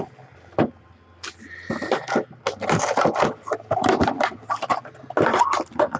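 Hands opening a cardboard trading-card box and handling the card packs inside: a run of irregular cardboard taps, scrapes and rustles.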